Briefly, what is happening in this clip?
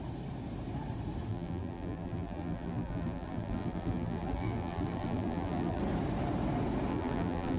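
Indian Railways locomotive hauling an express train into a station.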